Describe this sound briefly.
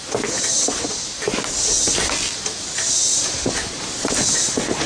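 Footsteps on a concrete floor.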